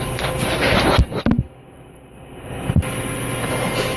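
Handling noise from a phone being turned around in the hand: rubbing and sharp knocks on the microphone, the loudest about a second in and again at three seconds, with the sound briefly dropping almost out between them, over a low steady hum.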